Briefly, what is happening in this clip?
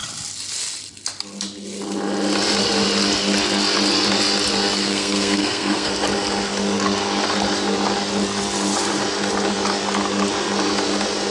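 Walnuts tipped into a stainless steel mixing bowl and the stiff oat, raisin and walnut dough stirred by hand, with rustling, scraping and clinks against the bowl.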